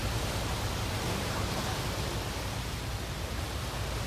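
Steady rushing noise of churning wake water, with a low rumble underneath.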